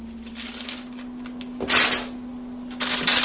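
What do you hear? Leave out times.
Parchment paper crinkling and rustling in two short bursts, after a fainter one, as hands lift and fold the edges of a cheese-filled dough flatbread. A faint steady hum runs underneath.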